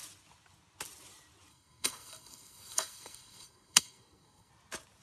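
Pickaxe chopping into weedy ground, six sharp strikes evenly spaced about a second apart, breaking up the soil for digging.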